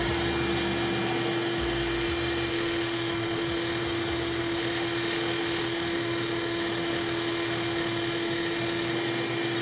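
RIDGID wet/dry shop vac running through a Dust Deputy cyclone separator, sucking sawdust off a concrete floor through its hose: a steady motor whine over rushing air.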